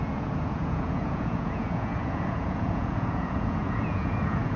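Airliner jet engine noise, a steady low rumble.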